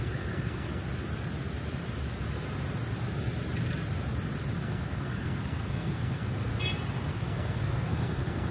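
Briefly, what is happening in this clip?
Steady city street traffic noise, a dense low rumble of passing engines and tyres.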